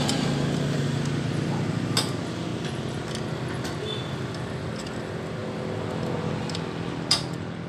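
Light metallic clinks of a Yamaha Mio M3's cam sprocket and timing chain being worked into place by hand on the cylinder head, with a sharp click near the end. A steady low hum runs underneath.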